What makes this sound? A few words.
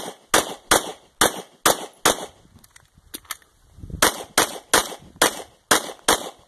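pistol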